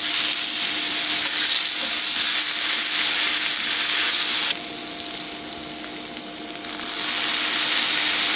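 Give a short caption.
Salmon, sliced potatoes and shimeji mushrooms sizzling in melting butter in a frying pan as they are stir-fried together.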